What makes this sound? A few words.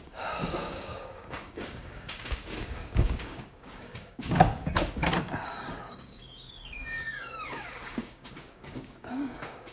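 footsteps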